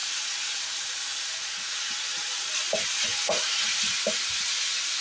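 Ground beef and pork sausage sizzling steadily as they brown in a skillet, with a few light knocks starting about three seconds in.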